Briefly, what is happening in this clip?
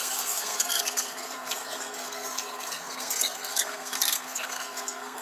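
Mukbang eating sounds: two people chewing grilled chicken and rice and picking at it with their fingers on plastic plates, heard as many small, irregular clicks and smacks over a steady hum.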